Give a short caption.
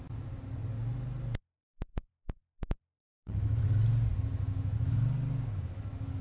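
A loud, steady low mechanical hum.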